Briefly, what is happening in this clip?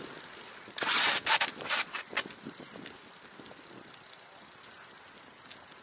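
Parts of a flatland BMX bike clicking and knocking as it is ridden through tricks.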